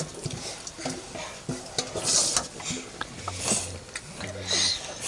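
Steel plates and spoons clinking and scraping as a family eats, with a few short slurps from a plate.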